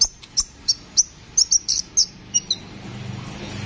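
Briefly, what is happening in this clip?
Male copper-throated sunbird (kolibri ninja) singing in long, rapid runs of sharp, high chirps and twitters with only short pauses.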